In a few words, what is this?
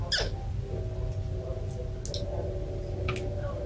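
makeup case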